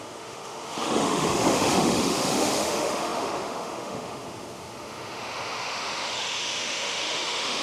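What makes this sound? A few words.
ocean waves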